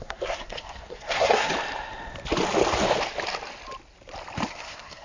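Water splashing as a muskie thrashes in a landing net at the boat's side: two splashy bursts about a second apart, each lasting roughly a second.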